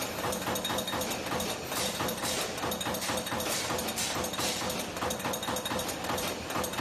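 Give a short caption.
O-frame CNC turret punch press punching rows of holes in a metal sheet: a rapid, continuous run of sharp metallic hits over a steady machine hum.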